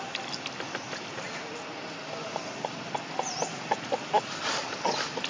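Long-tailed macaques moving and feeding in dry leaf litter: irregular crackles and clicks, more frequent from about halfway, over a steady background hiss.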